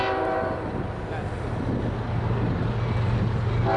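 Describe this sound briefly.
CSX freight train's diesel locomotive blowing its air horn, a chord of several notes, for a grade crossing.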